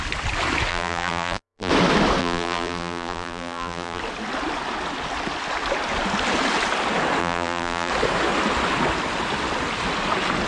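Sea waves washing and lapping in shallow water along a beach. The sound cuts out for a moment about one and a half seconds in.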